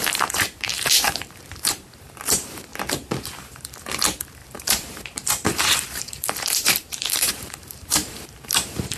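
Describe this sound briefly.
Hands kneading, folding and stretching a large mass of glossy slime: irregular crackles and pops as it is squeezed and pulled apart.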